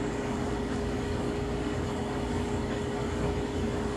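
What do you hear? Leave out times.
A steady low hum and hiss with a faint steady tone over it, the background noise of a room with no distinct event.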